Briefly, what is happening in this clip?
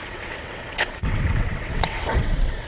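Steady outdoor background of water splashing from a pond fountain, with scattered clicks and knocks of handled fishing gear.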